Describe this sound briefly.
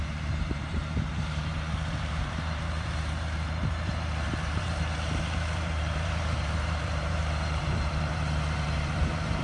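Two John Deere tractors' diesel engines running steadily under load, one pulling a trailed potato harvester and the other a trailer alongside it, growing slowly louder as they come closer.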